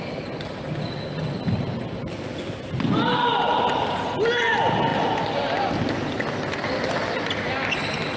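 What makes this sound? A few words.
table tennis ball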